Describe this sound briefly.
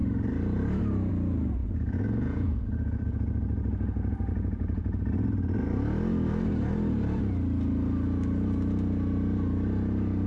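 CFMoto CForce 1000 ATV's V-twin engine running under way, the revs rising and falling over and over as the throttle is worked.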